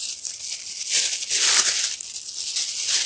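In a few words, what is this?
bag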